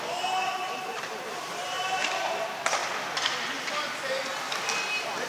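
Ice hockey rink sound during live play: a steady hiss with a few sharp clacks of sticks and puck, and faint distant voices in the arena.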